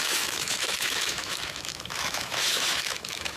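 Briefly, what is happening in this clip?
Paper wrapper around a breakfast burrito crinkling as it is held and handled, in several bursts, with quiet chewing between them.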